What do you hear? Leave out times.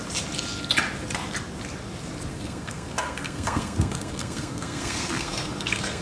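Great Dane puppies mouthing and chewing on their mother.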